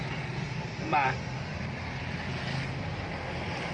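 A steady low machine hum runs throughout, broken by one short spoken word about a second in.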